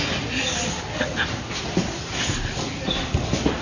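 A hand grooming brush stroking a Friesian horse's coat: a run of short, soft rasping strokes, with a few brief squeaky sounds about a second in.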